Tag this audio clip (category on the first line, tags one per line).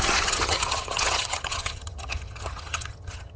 Sound effects > Objects / House appliances
Blue-brand
Blue-Snowball
crumple
foley
paper